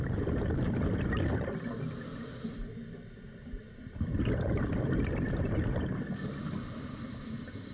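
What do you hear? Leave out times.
Scuba diver breathing through a regulator underwater: a short hissing inhale.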